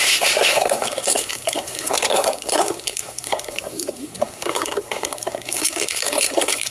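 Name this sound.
strap buckle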